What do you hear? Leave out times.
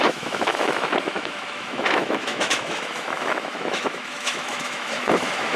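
Posch firewood processing and bagging machinery running with a steady hum, while split firewood clatters and knocks irregularly against wood and metal.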